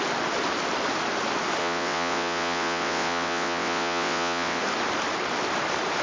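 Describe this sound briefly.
Loud, steady rush of a whitewater rapid, the river pouring over rocks and churning into foam.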